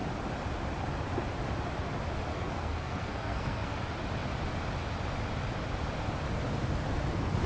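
Steady wash of ocean surf breaking, an even rushing noise without distinct individual waves.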